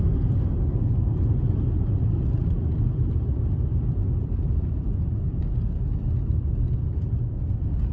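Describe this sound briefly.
Steady low rumble inside a jet airliner's cabin during landing.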